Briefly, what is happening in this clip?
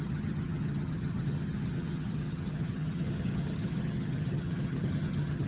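2009 Honda CBR1000RR's inline-four engine idling steadily.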